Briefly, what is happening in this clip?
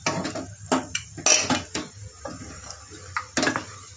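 A metal ladle clinks and scrapes against the aluminium pressure-cooker pot as thick mutton curry is stirred.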